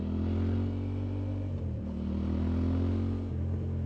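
Aprilia Tuareg 660's 659 cc parallel-twin engine pulling as the motorcycle accelerates on the road. The engine note drops with an upshift about two seconds in, climbs again, then drops with another upshift near the end.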